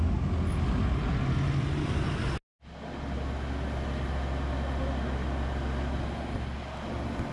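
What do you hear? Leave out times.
Road traffic on a hairpin bend: the diesel engines of heavy lorries and a bus pulling through the turn, with cars and motorcycles passing.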